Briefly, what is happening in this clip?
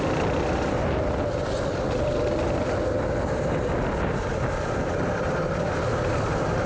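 Three Tillotson 212 single-cylinder four-stroke engines of a mini bike running at speed on a dirt trail, holding a steady pitch. Wind rushes over the microphone.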